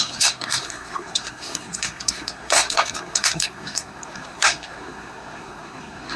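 Scissors cutting through a plastic bottle packed with coins: a run of sharp snips and plastic crackles that stops about four and a half seconds in.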